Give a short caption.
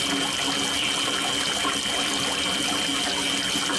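Steady rain with trickling, running water, unchanging throughout, with a constant high-pitched tone held under it.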